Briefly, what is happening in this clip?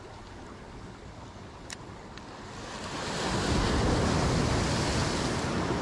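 Sea surf breaking and washing over the concrete tetrapods of a breakwater, with wind on the microphone.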